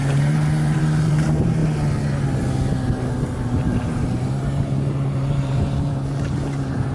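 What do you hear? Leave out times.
A small outboard motor running steadily at speed.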